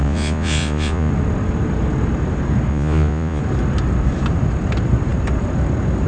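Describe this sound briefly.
A fishing reel's drag giving line in short buzzing spurts as a big flathead catfish pulls against the bent rod.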